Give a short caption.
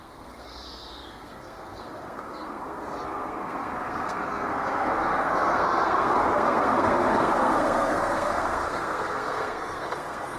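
A vehicle passing by.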